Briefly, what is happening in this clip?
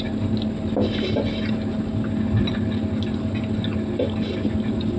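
Metal fork clinking and tapping against a ceramic bowl of noodles while eating.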